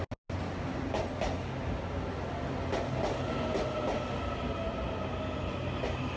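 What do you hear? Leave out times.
Electric passenger train pulling into the platform and slowing under a steady low hum. Its wheels click sharply over the rail joints and a whine slides down in pitch as it decelerates.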